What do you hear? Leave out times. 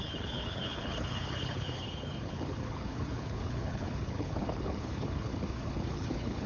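Motorcycle engines running as a large group rides along, heard from one of the bikes with a steady low rumble.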